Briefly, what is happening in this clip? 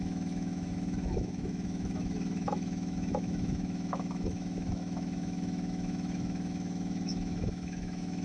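Engine aboard a fishing boat idling steadily, a constant low hum, with a few light knocks and clicks now and then.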